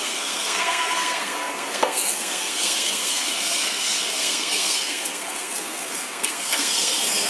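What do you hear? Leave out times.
Automatic tape-roll shrink-wrap packing machine running.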